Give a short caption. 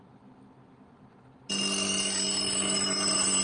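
Sturm electric bench grinder running with the steel edge of a kitchen axe head pressed to its stone wheel: a steady motor hum under a loud, high-pitched rasp of steel on the grinding wheel.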